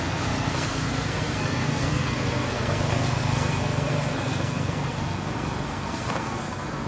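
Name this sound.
vehicle engine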